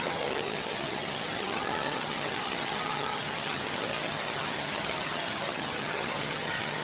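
Steady rushing of fountain water, an even wash of noise that holds at one level throughout, with faint distant voices briefly in the background.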